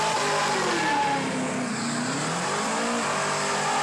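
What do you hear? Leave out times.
Classic car doing a burnout: the engine is held at high revs, its pitch rising and falling several times, while the spinning rear tyres hiss against the pavement.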